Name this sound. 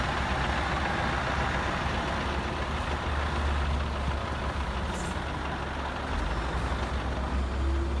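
truck engine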